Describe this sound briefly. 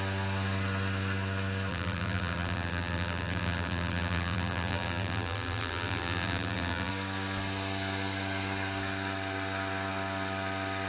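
Airboat engine and its large air propeller running steadily as the boat cruises: a loud, constant, even-pitched sound with a strong low hum.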